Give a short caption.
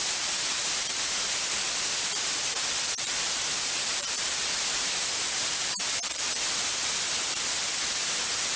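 Steady white noise: an even, unchanging hiss.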